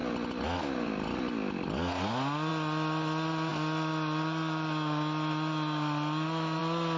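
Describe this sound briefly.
Husqvarna two-stroke chainsaw running at high speed while cutting into a large log, its pitch sagging and recovering as the chain bites.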